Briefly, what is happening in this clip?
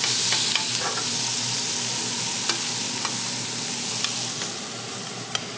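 Food sizzling and frying in a hot pan, with sharp clicks of a utensil against the pan.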